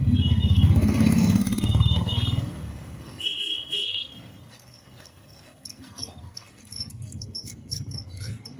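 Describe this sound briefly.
Ground firework fountains (anar) burning with a loud hissing roar and crackle.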